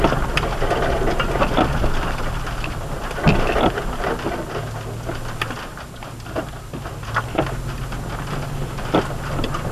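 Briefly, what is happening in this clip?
4x4 SUV crawling along a rough dirt trail: a steady low engine hum with irregular clicks and knocks of gravel and rocks under the tyres and against the body.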